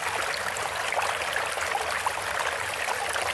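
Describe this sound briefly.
Steady running water, an even rush dense with small splashes and trickles.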